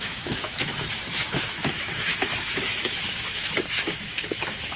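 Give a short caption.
Backpack sprayer misting water onto hanging mushroom bags: a steady high hiss with irregular small clicks and taps, done to keep the bags wet and cool in summer heat.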